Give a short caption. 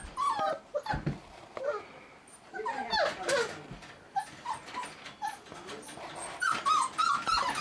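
Puppy giving many short high-pitched whines and yips in bursts, with some growly notes, while it bites and tugs at a plush toy.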